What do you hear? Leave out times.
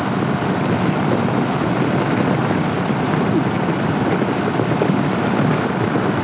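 Honda CB500X parallel-twin motorcycle running at highway speed, with a steady rush of wind on the microphone.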